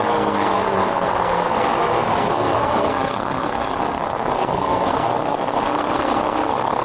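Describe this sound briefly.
Motorcycle engine under way, recorded from a camera mounted at the left mirror. Its pitch rises and falls several times as the revs go up and down through the bends, over steady rushing wind noise.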